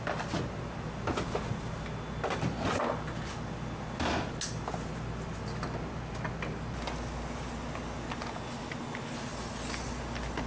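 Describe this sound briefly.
Cardboard gift boxes being set down and stacked on a table.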